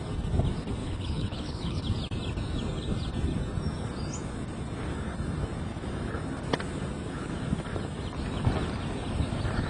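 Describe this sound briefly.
Steady outdoor noise in a forest.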